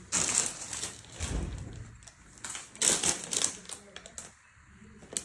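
Rustling of cloth and packaging in irregular bursts as suit pieces are handled, with a soft low bump about one and a half seconds in.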